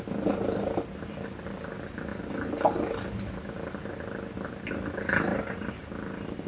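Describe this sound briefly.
Domestic tabby cat purring while it eats wet food from a metal bowl.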